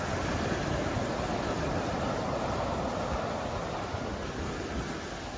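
Ocean surf: waves breaking and washing in, a steady rush of white water that slowly eases off toward the end.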